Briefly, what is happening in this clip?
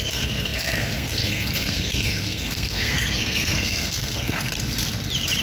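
Birds calling outdoors at dawn, a scatter of short chirps and a few rapid trills, over a low wind rumble on the microphone.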